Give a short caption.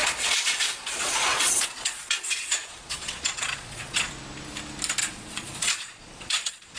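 Folding-kayak frame pieces clinking and clattering as they are handled and set down: a rapid, irregular run of light clicks and knocks.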